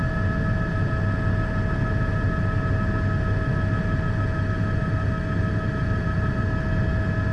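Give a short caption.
Steady helicopter cabin noise: a dense low rumble with a constant whine made of several steady tones.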